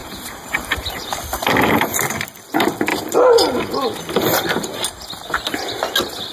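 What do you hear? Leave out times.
Huskies in a sled dog yard giving short pitched calls, dog whines and yips, at scattered moments.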